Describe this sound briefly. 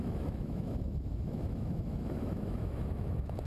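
Wind rushing over the microphone as a paraglider glides in low to land.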